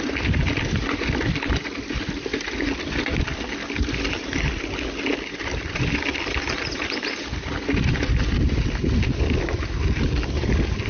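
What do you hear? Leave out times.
Bicycle tyres rolling over a dirt and gravel trail, with steady crunching and the bike rattling over small bumps.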